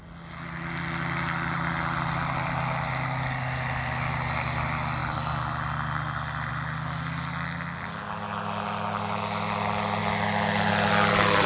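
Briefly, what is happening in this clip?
Dragonfly ultralight tug plane's engine and propeller droning steadily.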